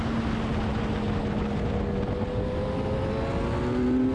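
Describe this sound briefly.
Motorcycle engine heard from an onboard mount at track speed, its pitch falling and rising again and again with the throttle, over wind rushing on the microphone.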